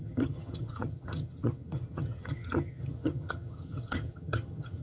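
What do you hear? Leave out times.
Baked clay pot pieces being bitten and chewed close to the microphone.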